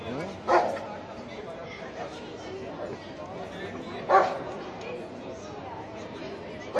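A police dog barking, three single sharp barks spaced about three seconds apart, over the murmur of people talking.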